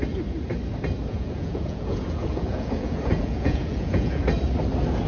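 Passenger railroad cars rolling past at close range: a steady low rumble of wheels on rail with irregular clicks, getting a little louder near the end.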